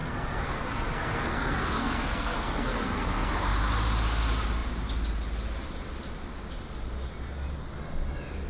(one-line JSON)
{"title": "尖豐公路, Sanyi Township, Miaoli County - At the corner of the road", "date": "2017-02-16 11:45:00", "description": "At the corner of the road, Traffic sound, Helicopter flying through", "latitude": "24.42", "longitude": "120.77", "altitude": "263", "timezone": "GMT+1"}